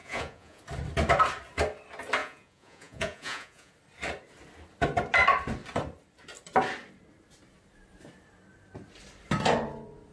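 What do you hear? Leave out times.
Steel tyre lever scraping and knocking against a rusty steel wheel rim in irregular short bursts as the bead of an old rear tractor tyre is prised off.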